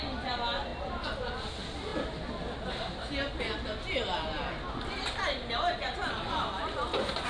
Jinhua Market, West Central Dist., Tainan City - walking in the market
walking in the market
18 February, ~11:00